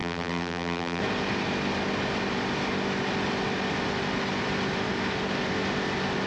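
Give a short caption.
Ducati Multistrada V2S's 937 cc L-twin engine running steadily under way.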